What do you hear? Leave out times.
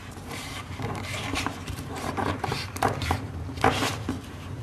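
A sheet of printed paper being folded and creased by hand against a table: faint rustling and sliding, with a few short crinkles as the fold is pressed flat.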